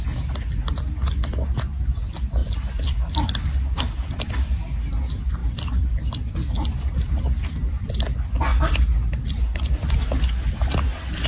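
Macaque mouth sounds: irregular wet clicks and smacks, over a steady low rumble.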